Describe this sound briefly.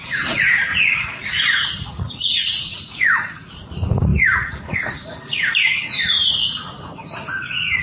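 Many quick, high chirps sweeping downward in pitch, several often overlapping at different pitches: small birds calling.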